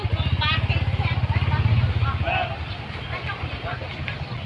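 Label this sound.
engine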